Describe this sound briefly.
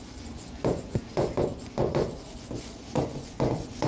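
A pen writing on a board: a string of short taps and scratchy strokes as words are handwritten.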